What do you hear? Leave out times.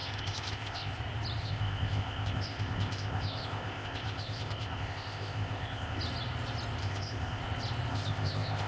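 LDH diesel-hydraulic locomotive's Caterpillar diesel engine running at a distance, a steady low rumble that grows slowly louder as the locomotive draws nearer. Small birds chirp over it throughout.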